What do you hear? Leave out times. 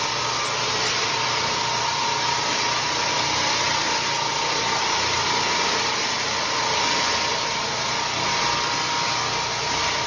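XL Pro electric floor scrubbing machine running steadily as its pad scrubs a wet tile floor: a constant motor hum with a steady whine.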